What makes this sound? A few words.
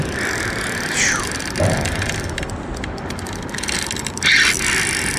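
fishing reel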